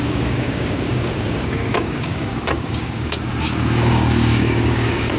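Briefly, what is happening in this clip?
Steady rumble of passing road traffic, with several sharp knocks of a cleaver chopping the husk off a young green coconut on a wooden block.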